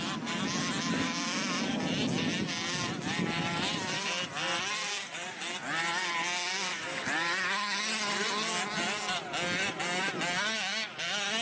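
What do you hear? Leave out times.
Small two-stroke engines of radio-controlled off-road cars revving up and down as they race on dirt, the pitch rising and falling again and again.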